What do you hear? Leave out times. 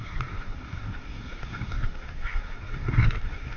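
Mountain bike riding over rough trail: wind rumbling on the microphone, the bike knocking and rattling over bumps, and a steady high whir underneath.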